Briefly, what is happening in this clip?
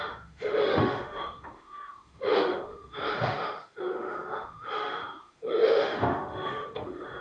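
Hard, rapid breathing of a man doing burpees.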